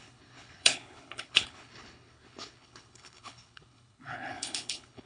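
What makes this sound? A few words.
torque wrench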